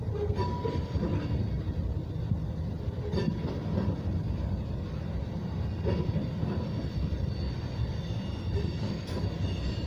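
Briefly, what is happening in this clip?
Freight train's tank cars and covered hoppers rolling past: a steady low rumble of steel wheels on rail, with irregular clicks and knocks as the wheels cross rail joints.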